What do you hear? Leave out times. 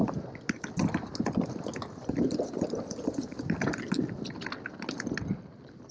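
Mountain bike riding down a dirt forest singletrack.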